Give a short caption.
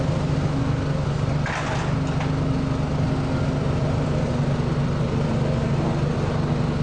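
Volvo tracked excavator's diesel engine running steadily as the boom and arm move.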